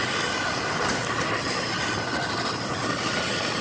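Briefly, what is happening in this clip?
Small pencil-tip torch flame hissing steadily as it heats a steel crankshaft timing gear so that the gear will expand to slip onto the crank.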